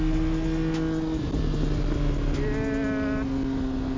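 Yamaha MT-09's three-cylinder engine running at a steady cruise, heard from the rider's seat with wind rushing over the microphone. The engine note eases slightly lower about a second in, then holds steady.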